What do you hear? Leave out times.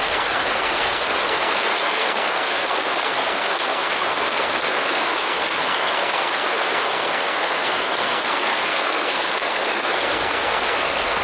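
Steady rain falling, a dense even hiss.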